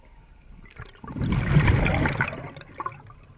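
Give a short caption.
Scuba diver breathing through a regulator underwater.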